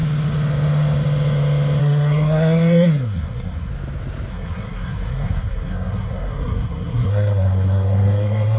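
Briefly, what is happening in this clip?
Suzuki GSX-S1000's inline-four engine running as the bike rides along.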